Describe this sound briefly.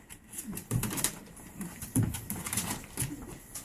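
Pug puppies scuffling in a plastic kiddie pool: scattered claw scratches and clicks on plastic and towels, with soft low grunts.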